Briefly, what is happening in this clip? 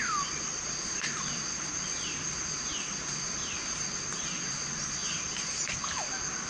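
Steady, high-pitched insect chorus trilling at two pitches.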